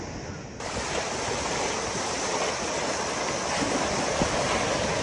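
Shallow surf washing up the beach, with wind on the microphone. The sound steps up suddenly about half a second in and then runs on steadily.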